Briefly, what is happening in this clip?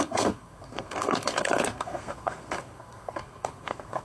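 Plastic figure packaging crinkling and crackling in irregular bursts, with sharp clicks, as small accessory hands are worked out of a tight plastic tray.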